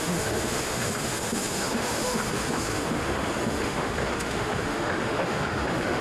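Steam traction engines running past, with a steady hiss of steam that is loudest in the first half and scattered metallic clicks and clanks from the running gear.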